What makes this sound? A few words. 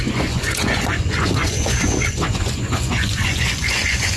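fowl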